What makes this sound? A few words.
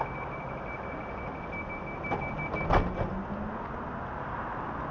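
train doors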